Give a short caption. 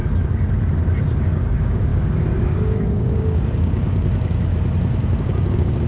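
ATV engines running close by, the nearest one's pitch wavering up and down with the throttle.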